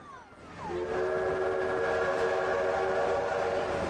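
Steam locomotive whistle blowing one long, steady chord of several notes at once. It starts about a second in and is held for about three seconds.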